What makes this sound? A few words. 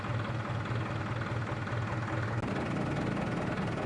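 air rifle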